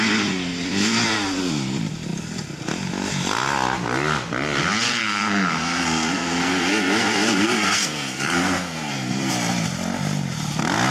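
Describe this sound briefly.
Motocross dirt bike engine revving hard and shutting off again and again, its pitch climbing and dropping as the rider accelerates and brakes around the track.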